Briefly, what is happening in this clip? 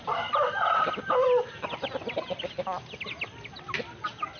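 Shamo and Asil gamefowl clucking and calling while they forage.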